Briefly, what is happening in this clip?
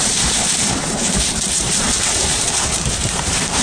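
Crunching footsteps in snow: a colt's hooves as it moves around at a trot, along with a man's boots. The steps come irregularly and run close together.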